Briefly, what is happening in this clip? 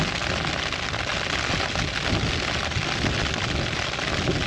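Rain pattering steadily and densely on a Hilleberg tent's flysheet, heard from inside the tent, with wind gusting against it in a low, uneven rumble.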